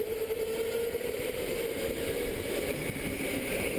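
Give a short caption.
Indoor electric go-kart motors whining, the pitch rising and falling with speed through the corners.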